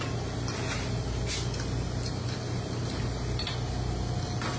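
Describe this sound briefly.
Clinks and knocks of a metal pan and utensils against a ceramic pasta bowl as spaghetti is plated, a few sharp ones standing out, over the steady low hum of the kitchen's extraction hood.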